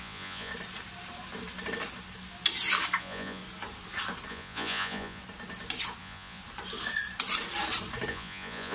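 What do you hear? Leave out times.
A spatula stirring and scraping through pork and tomato paste frying in a metal pan, with irregular sharp scrapes and taps against the pan over a steady sizzle.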